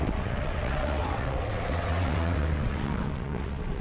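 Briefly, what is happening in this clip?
Wind rumbling on the microphone of a camera riding along on a bicycle, with motorbike engines passing on the road.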